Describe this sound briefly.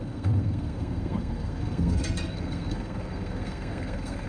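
Truck engine idling steadily.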